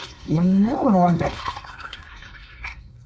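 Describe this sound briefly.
Water poured into the stainless-steel inner pot of an electric pressure cooker over sautéed vegetables, splashing.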